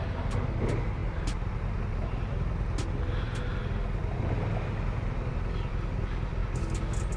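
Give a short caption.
Motorcycle engines idling at a standstill, a steady low rumble, with city traffic around.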